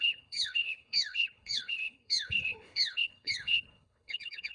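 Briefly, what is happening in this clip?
Male cockatiel courtship whistling: runs of repeated down-slurred whistled notes, a short pause, another run.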